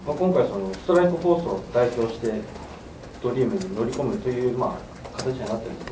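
Speech only: a man talking steadily off-camera, most likely the interviewer putting a question in Japanese.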